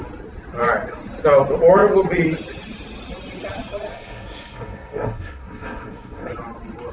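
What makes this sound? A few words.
speech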